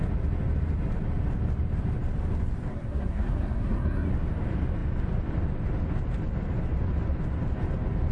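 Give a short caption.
Kenworth T800 semi truck heard from inside the cab: the diesel engine running steadily at cruising speed, mixed with tyre and road noise, its pitch holding level throughout.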